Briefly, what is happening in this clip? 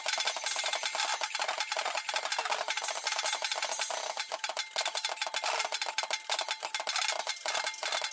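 Drum kit and cymbals being played, sped up with the timelapse into a rapid, high-pitched clatter of hits.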